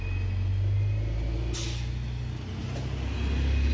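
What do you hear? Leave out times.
A Flyer transit bus's Detroit Diesel Series 50G natural-gas engine running with a deep steady rumble.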